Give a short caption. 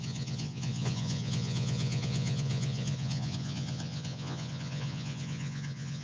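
A 1978 Honda Gold Wing's water-cooled flat-four engine idling steadily through aftermarket pipes. The owner says it has a weird misfire on the right side.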